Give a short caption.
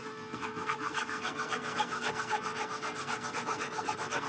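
Wooden frame saw cutting a clamped pine board by hand, in runs of quick back-and-forth strokes with short pauses between them.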